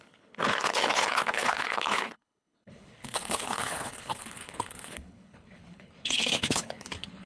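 Car tyre rolling over and crushing crunchy snacks on asphalt: several separate crunching, crackling passes of one to two seconds each, cut off abruptly between them. The last, starting near the end, is a pile of cheese balls being crushed.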